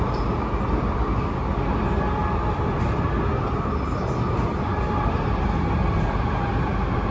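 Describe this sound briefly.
Interior of a C751B MRT train running between stations: a steady rumble of wheels on rail, with a faint whine that drifts slowly in pitch.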